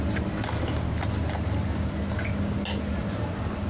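Metal ladle clicking lightly against a glass bowl as dosa batter is stirred and scooped: several soft clicks, with one sharper click near the end, over a low steady hum.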